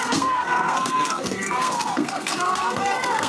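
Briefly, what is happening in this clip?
Rapid, irregular sharp cracks of rattan weapons striking wooden shields and helmets in a close melee, over men shouting.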